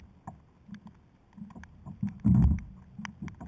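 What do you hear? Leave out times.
Irregular knocks and slaps of water and gear against a sit-on-top fishing kayak's hull, picked up by the kayak-mounted camera.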